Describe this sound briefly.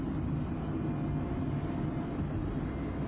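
Car driving at road speed, heard from inside the cabin: a steady low rumble of engine and tyres on the road.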